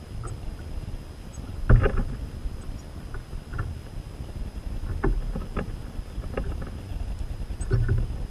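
Irregular knocks and taps at a plastic tube bird feeder as a European goldfinch feeds at its port, the loudest knock about one and a half seconds in, over a low wind rumble on the microphone.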